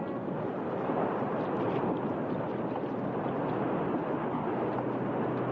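Ice calving from the tidewater face of the Columbia Glacier and crashing into the sea: a long, loud crash of noise that builds over the first second or two and carries on. A steady low hum runs underneath from about two seconds in, and the tail of a ship's horn dies away right at the start.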